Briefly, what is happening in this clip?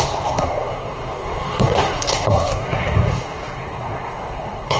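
A measuring scoop clinking and scraping against a stainless-steel sugar canister as white sugar is scooped out.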